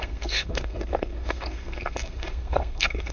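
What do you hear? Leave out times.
Close-miked chewing of a large bite of burger: wet mouth clicks and soft crunches.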